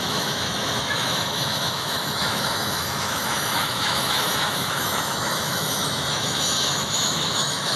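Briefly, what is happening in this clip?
Double-stack intermodal well cars of a Norfolk Southern freight train rolling past close by: a steady rolling noise of steel wheels on rail.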